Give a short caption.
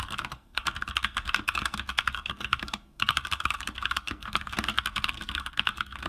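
Fast, continuous typing on a Keychron K14 mechanical keyboard with Keychron Mechanical Brown switches, which are tactile rather than clicky.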